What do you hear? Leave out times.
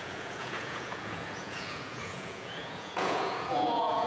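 Radio-controlled model cars racing laps in a sports hall: high motor whines rise and fall in pitch with their speed over a steady hiss of tyres on the floor covering.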